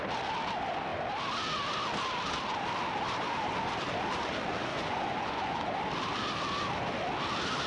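Skis hissing and scraping over a hard-packed groomed piste during a downhill run, with a whistle that wavers up and down all the while.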